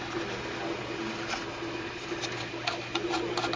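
3D printer running, its motors giving a steady, slightly wavering whir. From about halfway through there is a run of light clicks and taps.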